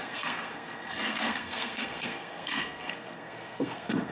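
Cleaning rod with a nylon .30-calibre bore brush being run through a .303 Lee-Enfield rifle's barrel, several short scraping strokes about a second apart. The brush fits snugly, with good resistance all the way through the bore.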